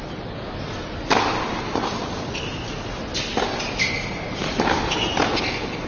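Tennis rally in an indoor arena: the ball is struck by rackets and bounces on the court, sharp pops starting about a second in and coming roughly a second apart, with short rubber-sole squeaks on the court between shots.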